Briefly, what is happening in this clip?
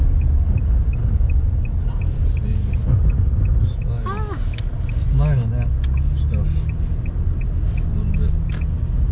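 Steady low rumble of a car's engine and tyres on a snowy, slushy road, heard from inside the cabin.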